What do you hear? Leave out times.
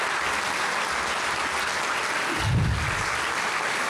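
A large seated audience applauding steadily.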